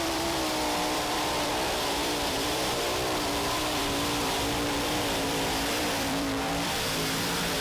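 Multi-engine supercharged modified pulling tractor running at full throttle under load, its engine pitch sagging slowly through the pull and then dropping sharply near the end as the revs fall away. The announcer is pretty sure the left front engine threw its blower belt early in the pass and laid over.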